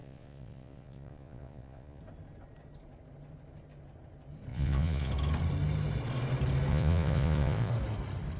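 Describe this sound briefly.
A car engine idling quietly.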